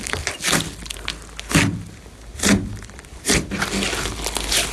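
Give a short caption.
Thick glossy slime being stretched, folded and pressed by hand, making sticky crackles and irregular pops.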